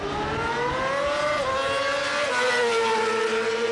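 A racing motorcycle engine at full throttle coming past, its pitch climbing, dropping sharply about one and a half seconds in, climbing again and dropping once more before holding steady.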